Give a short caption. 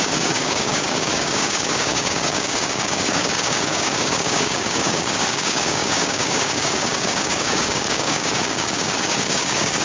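Heavy rain falling steadily on forest foliage, a dense even hiss of drops with no letup.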